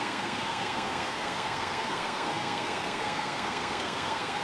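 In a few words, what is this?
noise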